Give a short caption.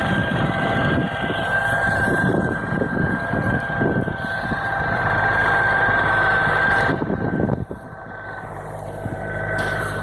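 Tractor engine running steadily under load as it pulls a double hitch of harrows, with a steady high whine over it and wind rumbling on the microphone.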